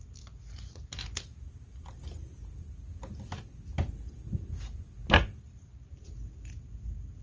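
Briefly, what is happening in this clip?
Lego pieces being handled and clicked together, with plastic packaging rustling.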